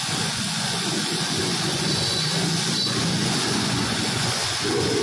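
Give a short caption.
Red-hot steel hammer head being quenched in a bucket of water for heat treatment: a steady sizzling hiss and bubbling as the glowing metal boils the water.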